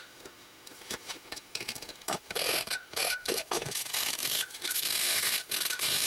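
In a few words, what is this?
file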